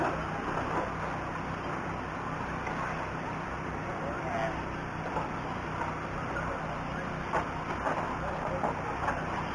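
Outdoor racetrack background noise with indistinct distant voices, and a few sharp knocks in the last few seconds.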